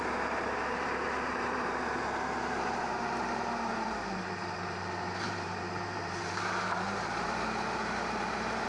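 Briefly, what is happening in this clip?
Diesel engine of a Schwing Stetter SLM self-loading concrete mixer running steadily.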